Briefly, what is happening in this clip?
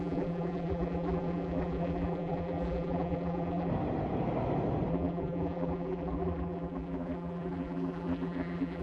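Hanshin 8000-series electric train pulling away from a station platform, its traction motors whining in a rising tone as it speeds up, over the steady rumble of the wheels on the rails.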